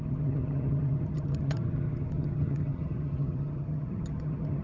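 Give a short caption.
Steady low road and engine rumble from inside a moving car.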